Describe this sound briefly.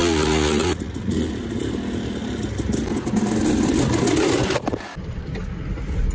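Yamaha YZ250 two-stroke dirt bike engine running and being revved.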